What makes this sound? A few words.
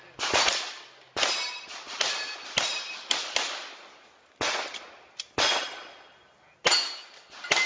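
pistol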